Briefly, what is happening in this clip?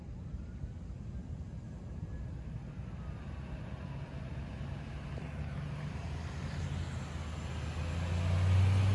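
Diesel fire engine and ambulances driving slowly through an intersection one after another, engines running, with no sirens.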